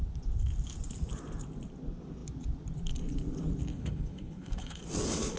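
Handling noise from a spinning reel and rod during a lure retrieve: faint scattered clicks and crackles, with a sharp knock at the start and a short rush of noise about four and a half seconds in.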